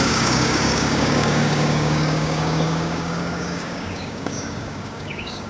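A car driving off, its engine and tyre noise fading away over about four seconds.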